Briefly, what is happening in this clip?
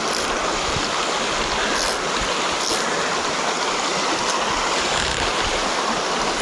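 Shallow mountain creek running over cobbles, a steady rush of water.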